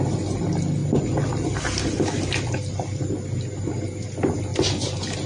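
Pot of vegetable stew simmering at the boil while a wooden spoon stirs it, with several sharp knocks of the spoon against the stainless steel pot, the loudest about a second in. A steady low hum runs underneath.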